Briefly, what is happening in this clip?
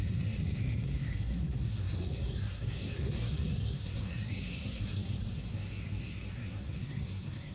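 Wild turkey gobbler gobbling as it comes in to a box call, among songbirds singing.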